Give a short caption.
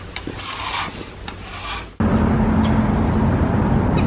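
Brush strokes through a cat's long fur: a few rasping sweeps of a hand brush, with the cat rubbing itself against a bristled self-grooming brush at the same time.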